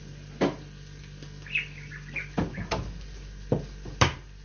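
Sharp clinks and knocks of dishes and utensils being handled, the loudest a little past four seconds, over the faint sizzle of sausages frying on an electric raclette grill. A caged parakeet chirps twice around the middle.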